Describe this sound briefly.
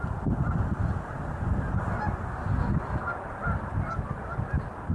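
Sandhill cranes calling: repeated loud calls in bursts.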